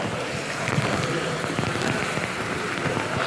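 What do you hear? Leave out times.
Rice crackling and sizzling in a thick paella pan over a powerful gas paella burner.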